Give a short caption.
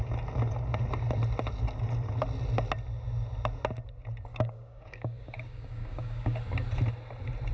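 Wind rushing over a handlebar-mounted GoPro Hero 4 on a moving bicycle, a steady low rumble with many small knocks and rattles from the ride shaking the mount.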